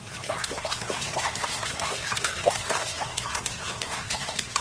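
Pool water splashing and dribbling in many quick small splashes as a husky, held by its body, paddles its legs in a swimming pool.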